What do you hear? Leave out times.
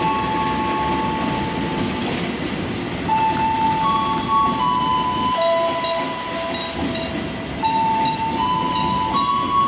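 Freight train of flat and container wagons rolling past at close range, a steady rumble of wheels on rail.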